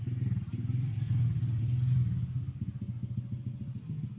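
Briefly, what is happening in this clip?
Drag-built Suzuki Satria FU's single-cylinder four-stroke engine running at a steady, pulsing idle.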